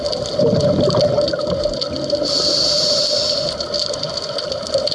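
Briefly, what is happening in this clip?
Scuba diver breathing through a regulator underwater: a high hiss on each inhale.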